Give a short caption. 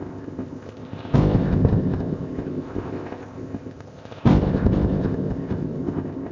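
Thunderstorm: rolls of thunder over steady rain.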